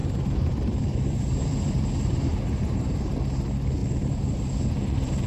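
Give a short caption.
A steady engine drone, loud and unbroken.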